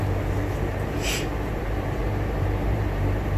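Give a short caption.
Steady low hum of room noise.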